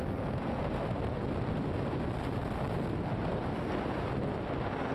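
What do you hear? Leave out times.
Kawasaki KX250 dirt bike riding along at speed, with steady wind rush on the microphone largely covering the engine.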